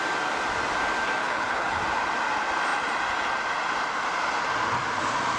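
British Rail Class 45 'Peak' diesel-electric locomotive D123, with its twelve-cylinder Sulzer engine, running steadily as it approaches at the head of a train, with a thin steady high whine over the engine and rail noise.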